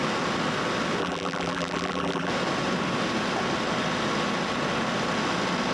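Engines running steadily: a continuous mechanical drone with a constant hum through it. It comes from the running power equipment and vehicles at a vehicle-extrication scene.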